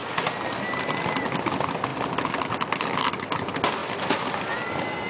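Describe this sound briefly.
Fireworks display: dense, continuous crackling from low-level crackle and fountain effects, with several louder sharp bangs from bursting aerial shells.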